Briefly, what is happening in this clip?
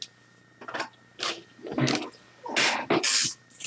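Trading cards and plastic card holders being handled: irregular short rustles, scrapes and clicks.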